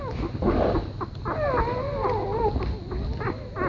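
Newborn four-day-old puppies squeaking and whimpering faintly while nursing: a string of thin, wavering cries, the longest lasting about a second in the middle.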